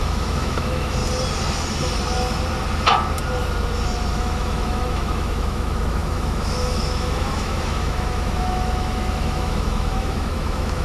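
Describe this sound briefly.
Volvo EC210DL excavator's diesel engine running steadily under load, with a steady whine over the engine and a few short, sharp knocks spread through as it digs and dumps dirt into a dump truck.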